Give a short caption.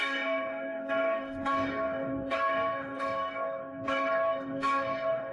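The smaller of two 1952 Van Bergen (Heiligerlee) church bells in a wooden bell frame, strike note D-flat, swing-rung on its own.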